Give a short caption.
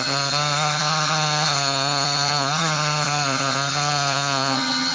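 Two-stroke chainsaw cutting through sonokeling (rosewood) logs at full throttle, its engine note wavering as the chain bites.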